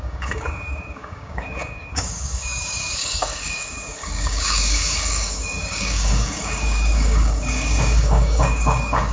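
Compressed air hissing from a paint spray gun's air line, starting suddenly about one and a half seconds in and running on steadily, with a low rumble underneath.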